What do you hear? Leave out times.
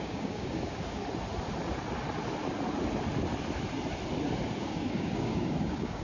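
Sea surf breaking on a sandy beach: a steady, continuous wash of waves.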